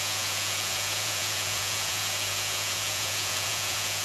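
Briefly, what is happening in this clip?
Toolpost grinder, a small pink stone spun at about 11,000 rpm by a flexible shaft, grinding the inside faces of a spinning lathe chuck's jaws to true them, with a steady loud hiss over the lathe's hum.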